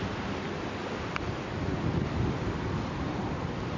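Turbofan engines of an Airbus A320neo-family airliner running with a steady broad roar as it moves along the taxiway, the jet blast kicking up dust behind it.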